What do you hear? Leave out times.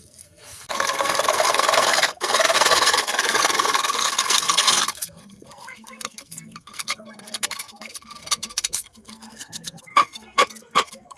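Utility knife scraping and cutting a PVC pipe.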